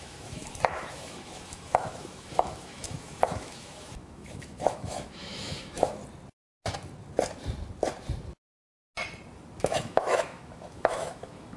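Large kitchen knife slicing boiled pork belly on a wooden cutting board, the blade knocking on the board about once a second. The sound cuts out completely twice for a moment, around the middle.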